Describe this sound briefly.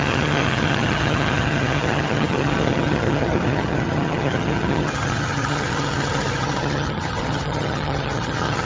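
Massey Ferguson 241 DI tractor's three-cylinder diesel engine running steadily under load while pulling a mouldboard plough through the soil. The engine note changes abruptly a few times.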